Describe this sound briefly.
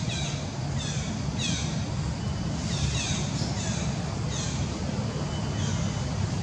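Birds calling.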